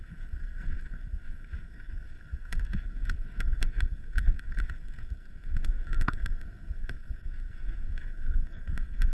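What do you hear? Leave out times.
Mountain bike being ridden over bare rock and a dirt trail: a steady low rumble with frequent sharp rattles and clicks from the bike as it goes over bumps.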